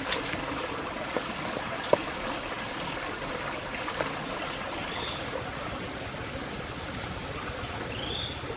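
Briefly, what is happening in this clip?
Steady rushing of a shallow rocky stream.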